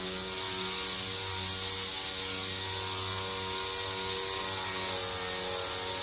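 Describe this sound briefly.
Air-powered orbital sander running steadily against a brass-plated door frame, scuffing off the brass coating.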